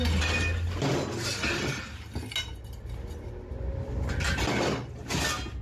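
Pieces of small scrap iron clanking and clinking together as they are handled and dropped, with sharper clanks about half a second in and again near four and a half seconds in.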